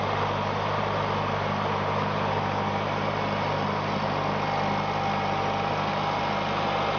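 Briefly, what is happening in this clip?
Fendt Vario 415 tractor's four-cylinder diesel engine running steadily under load while pulling a mounted reversible plough through the soil.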